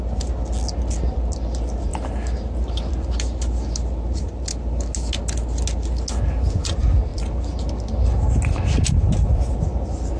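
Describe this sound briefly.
Irregular sharp clicks and light taps of small tools and parts being handled, over a steady low hum.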